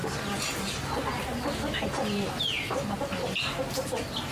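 Chickens clucking: a run of short clucks in the second half, and a brief falling high-pitched call a little past the middle.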